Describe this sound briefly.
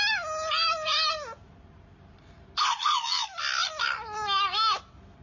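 Puppy trying to bark, giving high-pitched, wavering calls in three bouts with short pauses between; some calls slide downward in pitch.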